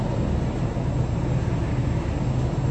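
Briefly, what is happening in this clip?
Steady low hum inside a car cabin while the car idles at a standstill.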